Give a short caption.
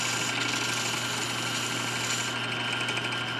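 Lathe motor running slowly with a steady hum and whine.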